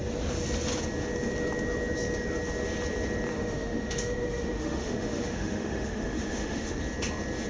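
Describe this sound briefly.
Steady hum inside a Class 377 Electrostar electric train carriage.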